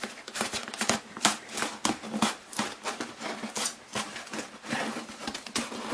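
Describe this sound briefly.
Hands pressing and rubbing a soft foam mask shell along its joined seam, giving a dense, irregular stream of scratchy rubbing and small clicks. The seam is being pressed down firmly to set the joint.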